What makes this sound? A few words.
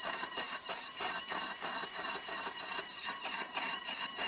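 slitting saw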